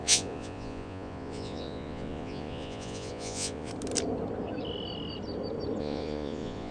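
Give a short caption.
A film camera being worked.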